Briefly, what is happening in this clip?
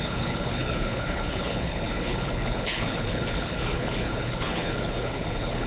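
Bakery dough-processing machinery running steadily: a continuous motor hum with a few steady tones.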